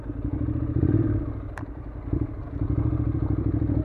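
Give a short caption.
Honda NC700's parallel-twin engine running at low speed on a loose gravel track.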